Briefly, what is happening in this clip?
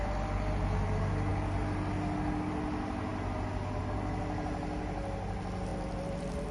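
Liebherr A 904 C Litronic wheeled excavator's diesel engine idling steadily.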